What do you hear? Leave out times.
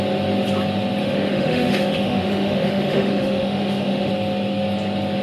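Światowit M4 impeller washing machine running a wash: its EDA SED-110-4 capacitor-run motor hums steadily while the impeller churns the laundry through the water.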